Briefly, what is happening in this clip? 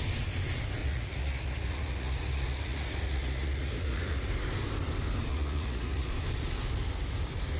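Intermodal freight train climbing a mountain grade: a loud, steady deep rumble, with a faint steady tone over it.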